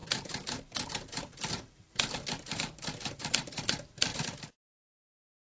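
Typewriter keys clacking in a rapid run of keystrokes, with a brief pause about halfway, stopping suddenly about four seconds in.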